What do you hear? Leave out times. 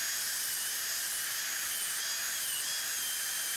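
High-speed dental handpiece (drill) running with a steady hiss and a high whine whose pitch dips briefly several times as the bur bites, cutting into a cast metal post where it meets the tooth root.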